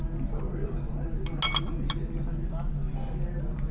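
Metal spoon clinking against a china dessert bowl, a few sharp ringing clinks about halfway through, over faint background chatter and a low steady hum.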